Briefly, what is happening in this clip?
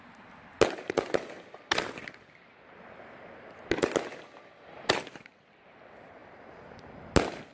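A Red Apple Fireworks multi-shot cake firing.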